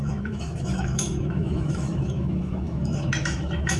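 Light metal clinks and scraping as the parts of a monoblock water pump's metal housing are handled and fitted together, a sharp click about a second in and a few more near the end, over a steady low hum.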